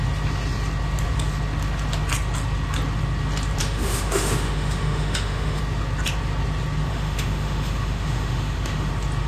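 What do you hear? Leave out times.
Gloved hands peeling shell-on shrimp from a wet chili marinade and chewing them.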